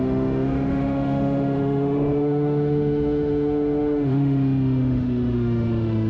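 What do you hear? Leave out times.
2005 Suzuki GSX-R1000 K5 inline-four engine under way, its note rising and falling with the throttle, with several sudden jumps in pitch at gear changes, over steady wind and road noise.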